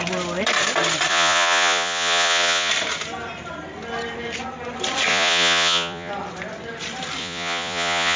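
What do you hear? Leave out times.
Snail shells clattering against a metal basin and each other as a basketful of snails is tipped in and stirred by hand in water.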